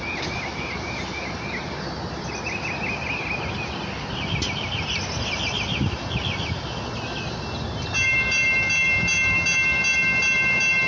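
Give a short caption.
Approaching Amtrak passenger train led by P42DC diesel locomotives.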